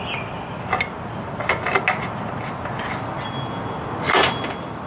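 A few light metal clicks, then one louder clank about four seconds in, as the driven pulley of a TAV torque converter is slid onto its keyed jackshaft and seated.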